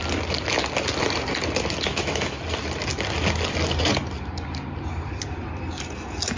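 Crunchy yellow chips being chewed close to the microphone: a dense crackle of crunches for about four and a half seconds, then quieter, with a few fresh crunches near the end as another chip is bitten.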